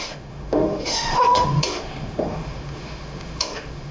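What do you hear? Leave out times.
A spatula stirring and scraping chopped chicken and onion frying in an aluminium pan.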